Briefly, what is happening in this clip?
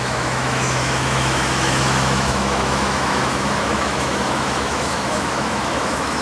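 Street traffic.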